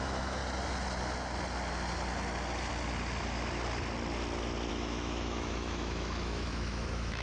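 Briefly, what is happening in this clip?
AutoGyro Calidus gyroplane's piston engine and pusher propeller running steadily as it taxis, a loud, even engine drone with propeller noise.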